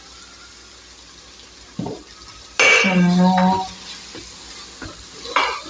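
Wooden spatula stirring onions and meat frying with masala in a metal pot, over a faint sizzle. The spatula knocks against the pot a few times; the loudest knock, about two and a half seconds in, leaves a brief ring.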